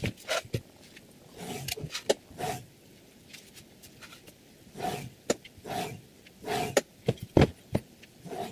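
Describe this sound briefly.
A series of short, dull rubbing strokes.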